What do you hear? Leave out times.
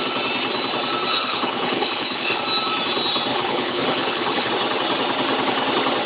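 A 150-year-old belt-driven bandsaw, powered by an old stationary engine, ripping spruce 3x2 lengthwise.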